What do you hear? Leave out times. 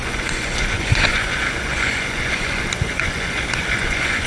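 Salsa Bucksaw 2 fat-tyre full-suspension mountain bike rolling over a dirt trail, heard from a chest-mounted camera: a steady hiss that swells and fades, with scattered sharp clicks and creaks. The rider puts the creaking down to the buckle of the chest mount.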